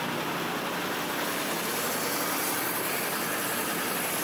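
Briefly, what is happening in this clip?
Corn roller mill and its feed auger running, a loud steady machinery noise as corn is rolled.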